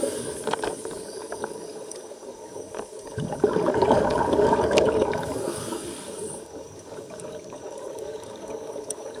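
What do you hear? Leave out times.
Scuba divers breathing through their regulators, heard underwater.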